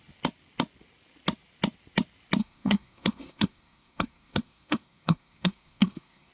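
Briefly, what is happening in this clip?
A long series of sharp knocks or taps.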